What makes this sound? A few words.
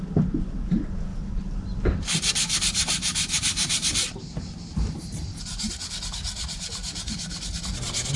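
sandpaper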